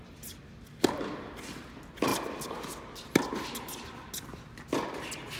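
Tennis ball struck back and forth by rackets in a rally, five sharp pops a second or so apart with softer taps between, ringing in a large indoor hall.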